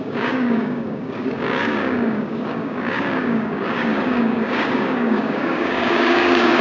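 SEAR AR600 auto race motorcycle engines revved again and again at the start line, about one rev a second, each falling away. Near the end the engine note holds and swells as the start nears.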